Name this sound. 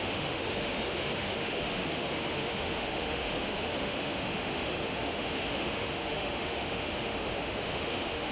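waterfall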